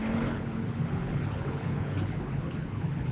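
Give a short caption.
Steady low engine rumble, like nearby motor traffic or an idling motor, with a few light taps and scrapes.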